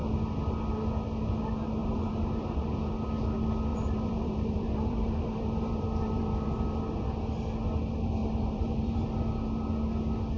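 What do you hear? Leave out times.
Tobu 10030 series electric train running at speed, heard inside the car near its line breaker.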